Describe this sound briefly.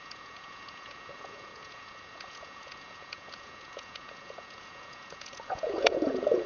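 Underwater sound.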